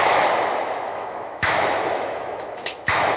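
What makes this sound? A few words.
rifle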